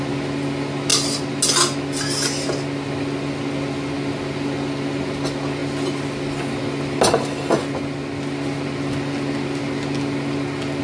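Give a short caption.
A steady electrical appliance hum.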